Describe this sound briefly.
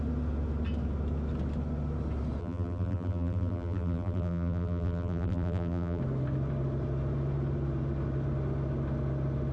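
Skid steer engine running steadily, heard from inside the cab, as the machine pushes manure down a concrete barn alley.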